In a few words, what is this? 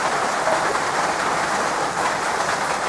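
rain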